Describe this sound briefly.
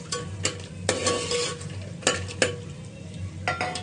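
Slotted metal spatula scraping and clicking against an aluminium pot, in quick irregular strokes, as makhana (fox nuts) are stirred and fried in hot mustard oil, with the oil sizzling underneath.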